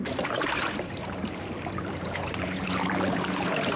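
Water splashing and trickling against a kayak hull, in many small irregular splashes, over a low steady hum.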